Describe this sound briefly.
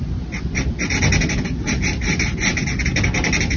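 Copic alcohol marker nib rubbing over drawing paper in repeated short shading strokes: a faint hiss that starts and stops with each stroke.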